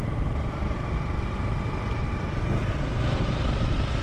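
Motorbike riding along a sand beach, its engine running under heavy wind buffeting on the microphone. The sound changes about three seconds in.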